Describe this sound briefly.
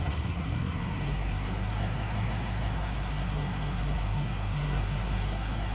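1985 Ford Escort RS Turbo Series 1's turbocharged 1.6-litre four-cylinder engine started from cold.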